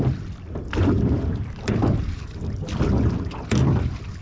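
Rowing a small aluminium boat: the oars knock in their metal oarlocks with each stroke, about once a second, over the splash and wash of the blades in the water.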